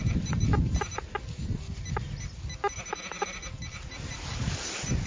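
Makro Racer metal detector giving short, repeated beeps as its search coil is swept back and forth over a buried coin, with the coil rustling through grass and soil. It is a clean, repeatable signal that the detectorist reads as a large tsarist-era coin.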